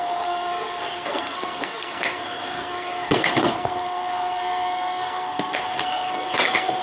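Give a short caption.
Boston Dynamics Atlas humanoid robot's hydraulics running as a steady whine, with sharp knocks and thumps from its feet on the concrete floor and from cardboard boxes being struck and handled, the loudest thump late on.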